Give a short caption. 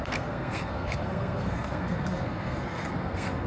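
A metal spatula scraping wet casein curd off filter paper into a glass petri dish: faint scrapes and small ticks over a steady low hum.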